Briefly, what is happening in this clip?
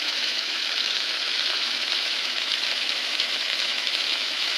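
Floured chicken pieces sizzling as they fry in garlic butter in a skillet.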